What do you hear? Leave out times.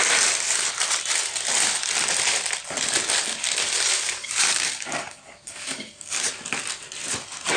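Thin tissue paper crinkling and rustling in irregular bursts as it is pulled back and a pair of sandals is lifted out of it inside a cardboard shoebox.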